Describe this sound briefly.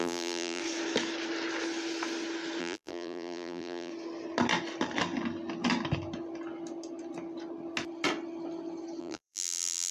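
Meat and onions sizzling in an open pressure cooker over a steady induction-hob hum. After a cut come several metal clicks and knocks as the cooker's lid is handled.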